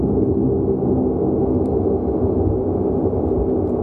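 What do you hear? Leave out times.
Dash 8 Q400's turboprop engine and six-bladed propeller droning steadily during a ground taxi, heard from a cabin seat beside the propeller.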